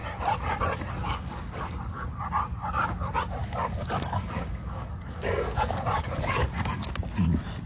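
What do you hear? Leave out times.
American Bully dogs playing and running in grass.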